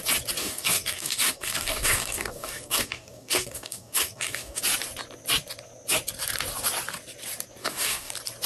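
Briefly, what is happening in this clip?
Slime squeezed, stretched and pressed flat by hand: sticky crackling, small pops and squelches, a string of irregular sharp clicks and short crackly bursts.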